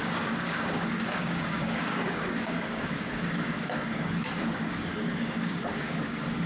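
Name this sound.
deep fryer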